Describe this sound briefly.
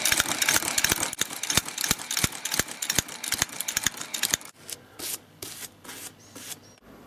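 Outsole stitching machine running, a rapid mechanical clatter as it stitches a new leather sole to a shoe's welt.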